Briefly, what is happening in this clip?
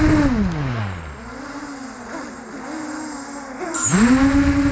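ZMR250 racing quadcopter's brushless motors and propellers throttled up on the ground.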